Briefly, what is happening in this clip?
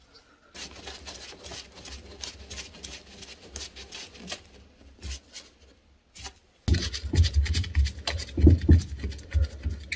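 Gloved hands handling the cast-iron lower body of a Bosch K-Jetronic fuel distributor.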